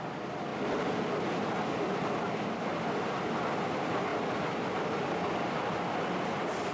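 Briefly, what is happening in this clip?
Interior running noise of a Yokohama Municipal Subway Blue Line 4000 series train under way.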